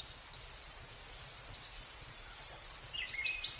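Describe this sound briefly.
Songbirds singing in bursts of varied chirping phrases, broken by short pauses, with three fast high trills of rapidly repeated notes standing out as the loudest parts.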